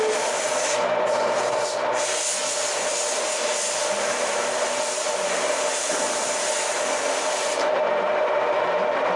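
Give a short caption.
Milling machine cutting into a wooden shotgun stock held in a vise: a steady motor hum under a continuous rasping cut through the wood.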